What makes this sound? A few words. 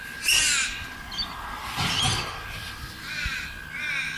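crow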